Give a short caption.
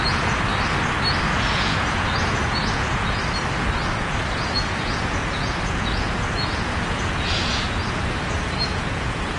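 Outdoor natural ambience.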